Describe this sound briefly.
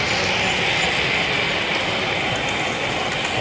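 HO-scale model train running along the layout track with a steady rolling noise.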